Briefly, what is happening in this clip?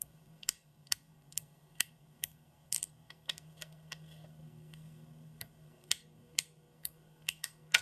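Sharp clicks and taps of plastic cosmetic packaging handled over a plastic tray: a dropper bottle of liquid highlighter and an eyeshadow compact.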